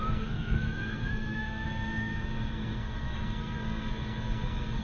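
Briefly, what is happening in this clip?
Fire apparatus siren wailing in a slow cycle.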